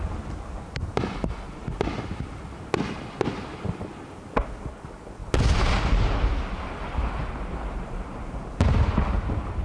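Aerial firework shells bursting: three heavy booms, one right at the start, one about five seconds in and one near the end, each followed by a long echo, with several sharper bangs in between.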